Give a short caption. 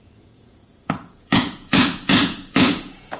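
Mallet striking a pronged stitching chisel to punch stitch holes through layered leather on a hard board: sharp knocks in two runs, each a light tap.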